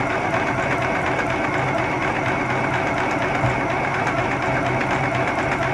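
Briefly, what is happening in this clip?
Electric household sewing machine running steadily, stitching through fabric.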